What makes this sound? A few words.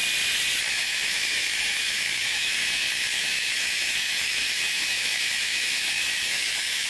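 angle grinder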